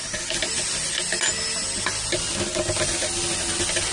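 Small hand chisel cutting into wood: scattered light clicks and ticks as the blade digs and scrapes, with one sharper click about one and a half seconds in.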